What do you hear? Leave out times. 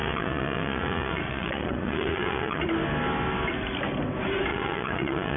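6090 UV flatbed printer printing, its printhead carriage shuttling back and forth across the bed in repeated passes. Its drive hums on each pass.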